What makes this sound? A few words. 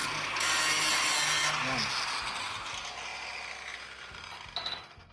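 angle grinder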